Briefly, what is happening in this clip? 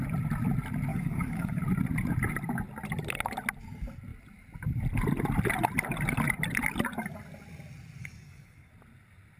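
Scuba diver breathing through a regulator underwater.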